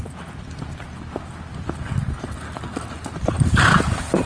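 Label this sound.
horse hooves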